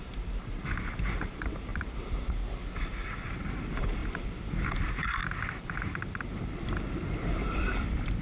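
Snowboard sliding and carving through powder snow, a continual swishing and scraping, with one louder scrape about halfway through.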